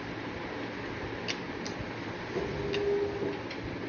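Steady low background hum with a few faint clicks, and a brief steady tone lasting about a second near the three-second mark.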